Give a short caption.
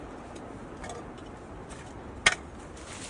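Hatchet splitting kindling on a wooden stump.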